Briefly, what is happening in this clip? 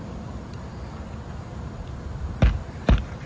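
Hammer driving roofing nails by hand into a lifted asphalt shingle.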